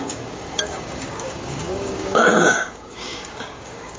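Beer being poured from a bottle into a glass, with a few faint clicks, then one short, loud gurgle about two and a half seconds in.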